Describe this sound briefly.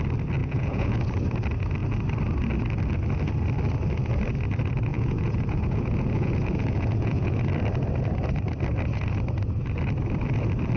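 Rocky Mountain Construction wooden roller coaster train running at speed along the track: a loud, steady rumble and rattle of the wheels on the steel-topped wooden rails, with wind on the onboard microphone.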